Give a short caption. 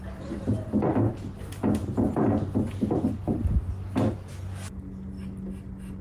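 Hand work on a wooden dresser drawer: rubbing and scattered knocks of wood and a bar clamp being handled.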